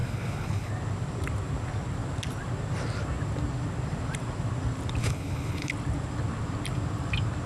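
A person chewing a soft piece of cooked egg, with several short, sharp mouth clicks and smacks scattered through.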